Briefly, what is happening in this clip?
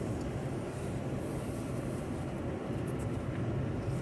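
Steady road and engine rumble of a car travelling on a highway, swelling slightly at times.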